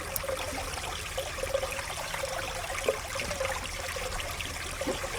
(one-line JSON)
{"title": "Greece, Sifnos - Sifnos Water", "date": "2015-08-13 08:30:00", "description": "stereo recording (AT8022, Tascam DR40) of the spot where a stream flows into the sea. wave lapping on the rocks on the right channel, stream sounds on the left.", "latitude": "36.98", "longitude": "24.74", "altitude": "13", "timezone": "Europe/Athens"}